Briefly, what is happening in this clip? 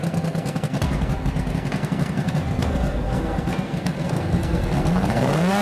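Drag race car engine running with a rough, pulsing note.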